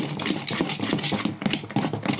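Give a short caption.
Steel spoon stirring thick dosa batter in a steel bowl.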